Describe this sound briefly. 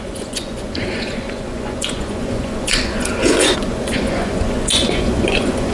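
A person chewing and biting food from a seafood boil, with several sharp wet mouth clicks scattered through the chewing.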